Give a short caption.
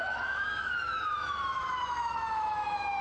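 Emergency vehicle sirens wailing.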